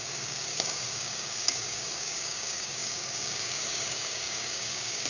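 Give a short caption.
Chopped beef tripe sizzling as it fries in an aluminium pot. A spatula scrapes and knocks against the pot now and then as it is stirred.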